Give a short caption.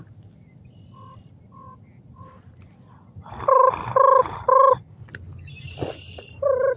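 A person blowing into cupped hands to make a bird-like hooting call.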